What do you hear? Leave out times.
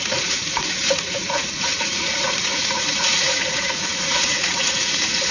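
Minced meat sizzling in hot oil in a nonstick frying pan, with light taps and scrapes of wooden cooking chopsticks as it is broken apart.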